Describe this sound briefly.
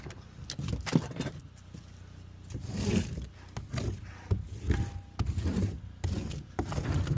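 Scrap wood pieces knocking and clattering as they are tossed into a wooden crate, with irregular handling noise between the knocks.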